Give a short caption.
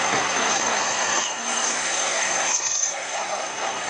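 KTR 700-series diesel railcar pulling in slowly, its engine and wheels making a steady rumble.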